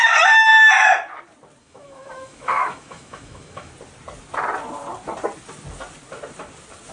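A rooster crowing once, loud, for nearly two seconds at the start, followed by a few short, quieter clucks from the hens.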